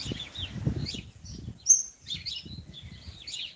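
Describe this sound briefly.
Small birds chirping and twittering in quick short calls.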